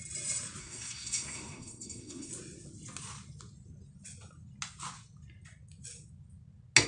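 A plastic measuring spoon scooping granulated sugar in a bowl: a grainy scraping rustle for about three seconds, then a few faint ticks. Near the end, two sharp knocks close together as the sugar goes into a frying pan.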